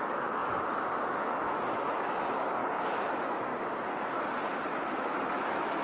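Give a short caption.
A distant freight train approaching: a steady rushing noise.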